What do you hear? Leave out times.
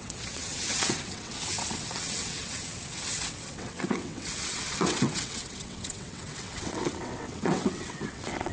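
Clear plastic wrapping crinkling and rustling as it is handled, mixed with scattered sharp clicks and knocks from the plastic housing and loose screws being handled.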